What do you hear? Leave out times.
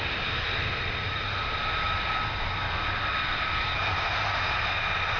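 F-35A fighter's Pratt & Whitney F135 turbofan at taxi power.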